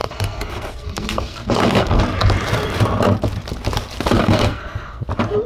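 Clear plastic shrink wrap being pierced and torn off a cardboard booster box, crinkling and crackling in irregular bursts. The loudest tearing comes about one and a half seconds in and again about four seconds in.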